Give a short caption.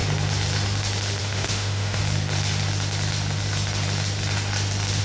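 Manual metal arc (stick) welding of a steel corner joint: the arc crackles and sizzles steadily, over a steady low hum.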